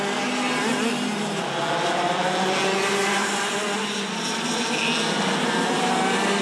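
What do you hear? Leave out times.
Several racing kart engines running at high revs, their pitches rising and falling as the karts lap the circuit.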